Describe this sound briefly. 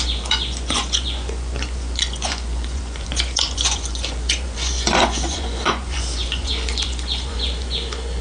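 Close-miked eating of crab and lobster in gravy: wet chewing and biting with frequent crunchy clicks and cracks, over a steady low hum.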